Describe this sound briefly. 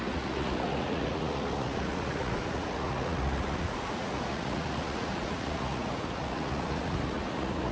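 Steady, loud rush of water cascading over rocks at a waterfall.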